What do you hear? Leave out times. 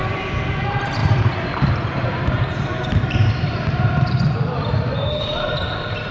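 Basketball game sounds on a hardwood court in a large hall: the ball bouncing, short high squeaks at intervals, and the indistinct voices of players and spectators throughout.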